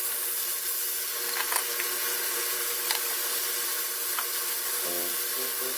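Shirataki noodles and chicken sizzling in a frying pan as the noodles' water cooks off, a steady hiss with a few light clicks of a wooden spatula against the pan.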